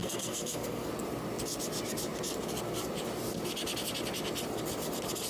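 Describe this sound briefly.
Marker tip scribbling back and forth on paper.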